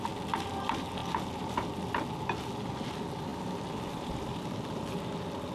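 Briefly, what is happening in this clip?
Fried rice with shrimp and steak sizzling in a frying pan on a camp stove while it is stirred with a wooden spoon.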